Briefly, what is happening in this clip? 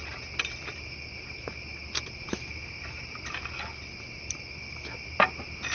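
Steady high-pitched chorus of crickets chirring through the night, with scattered light clicks and clinks of chopsticks and metal cups on a camp table.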